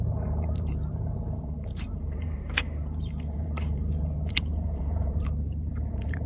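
Mouth sounds of eating a spoonful of sticky peanut butter: wet smacking and chewing, with a few sharp mouth clicks, over a steady low hum.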